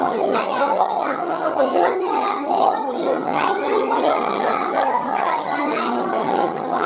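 Continuous overlapping chatter of many people, children's voices among them, with no single voice standing out.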